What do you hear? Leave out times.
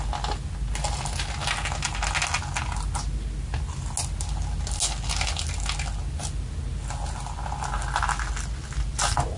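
Yellow slime full of star-shaped sequins being kneaded, squeezed and pulled by hand.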